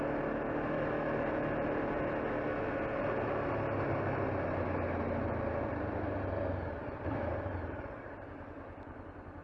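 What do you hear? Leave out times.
2013 Honda CBR500R's parallel-twin engine running under way, its pitch wavering.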